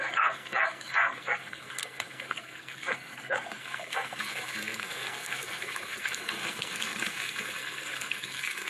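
A dog barking in a quick series of barks for about the first two seconds, then a steady hiss for the rest.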